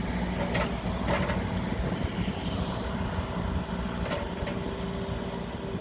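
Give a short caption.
Kubota U35-4 mini excavator's diesel engine running with a steady hum while the boom and arm are worked hydraulically. Several sharp metal knocks come from the machine.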